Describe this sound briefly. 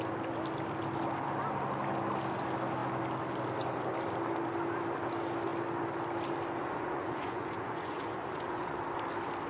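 Tennessee River water flowing and lapping, with a steady low hum underneath.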